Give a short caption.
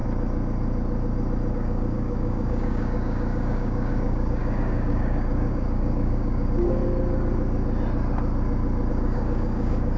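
Steady low mechanical hum inside a car's cabin with the ignition on, broken by two short clicks.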